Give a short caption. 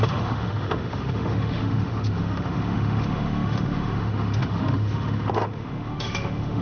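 Small brush-cutter engine driving a homemade long-tail boat propeller shaft, running steadily at low speed.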